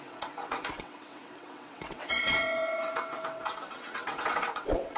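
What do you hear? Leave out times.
Metal spatula scraping, tapping and clattering against a flat iron tawa as cooked chicken is turned and broken apart on it, in irregular bursts over a faint sizzle.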